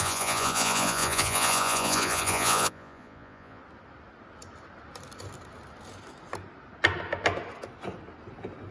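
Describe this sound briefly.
Antique hand-cranked coffee grinder grinding roasted coffee beans in its steel burr.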